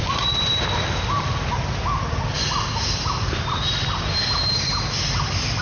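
Forest ambience: a bird calling a series of short repeated notes, about two a second and speeding up, with a high insect buzz joining about halfway.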